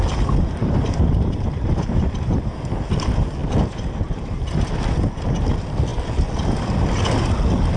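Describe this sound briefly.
Wind buffeting a point-of-view camera's microphone during a fast downhill mountain bike descent, with the Specialized Demo downhill bike's tyres rumbling over dry dirt and its frame and chain rattling over bumps.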